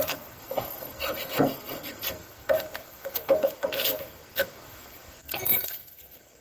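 A thin metal hand tool scraping and rubbing inside the steel spindle bore of a garden tractor's front axle, cleaning it out, in short irregular strokes, with a louder rasp right at the end.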